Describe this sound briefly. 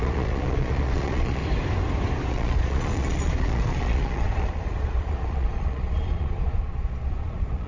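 Passenger train coaches rushing past at speed, a loud steady rumble of wheels on the rails.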